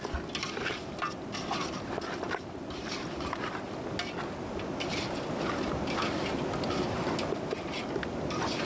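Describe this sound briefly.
Bare hands kneading raw chicken pieces in tikka masala and lemon juice in an aluminium pot: wet squelching and slapping, with many small clicks and knocks of the pieces against the metal.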